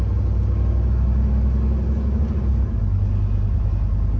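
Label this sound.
bus engine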